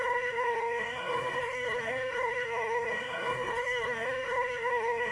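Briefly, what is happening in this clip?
A man's voice making the loud, nasal, held 'eeeh' known as 'the most annoying sound in the world', on one steady pitch. It repeats over and over as a loop.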